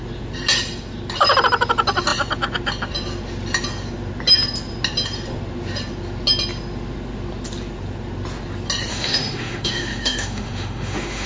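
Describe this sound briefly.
Metal fork and spoon clinking and scraping against a ceramic plate as rice is scooped up quickly, with scattered sharp clinks.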